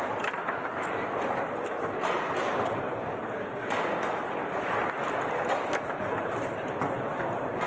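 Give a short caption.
Table football being played on a Lehmacher table: irregular sharp clacks of the ball and figures being struck, over a steady hubbub of voices.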